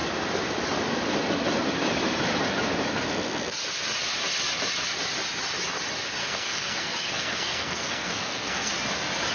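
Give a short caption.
Freight cars of a CN manifest train rolling past, wheels clacking over the rail joints.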